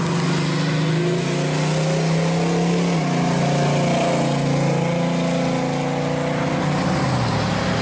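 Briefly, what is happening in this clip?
Classic Chevrolet Nova's engine and exhaust pulling away and driving past. The note climbs and drops back several times as the car accelerates through the gears.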